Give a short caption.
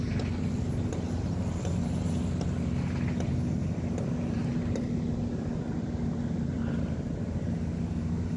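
An engine running steadily at an even speed, a low hum with faint clicks over it.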